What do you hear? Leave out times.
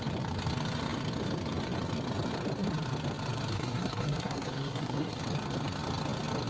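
A vehicle's engine running steadily while driving along a road, mixed with road and wind noise.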